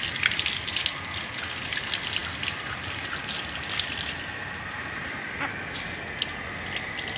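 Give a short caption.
Garden hose running, water spraying and splashing onto a dog's wet coat and the concrete underfoot during a bath, steady throughout.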